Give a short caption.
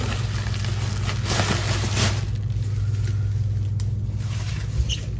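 Plastic air-cushion packing and cardboard box flaps rustling and crinkling in stretches as a box is unpacked.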